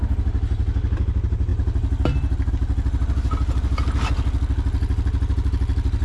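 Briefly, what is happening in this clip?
ATV (four-wheeler) engine running while the machine is ridden along a snowy trail, a steady low drone whose note shifts a few times, with a few light clicks.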